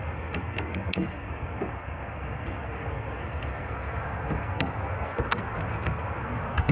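Scattered light metallic clicks and taps as a spring button clip is worked into the end of an aluminium awning pole, over a steady background hiss. The clicks come a few at a time, a little louder near the start and again towards the end.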